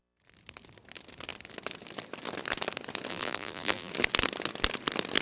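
Fire crackling with many sharp pops, starting about half a second in and growing steadily louder.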